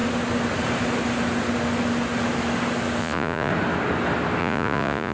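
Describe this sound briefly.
Assembly-plant ambience: a steady rush of ventilation and machinery with a low hum underneath.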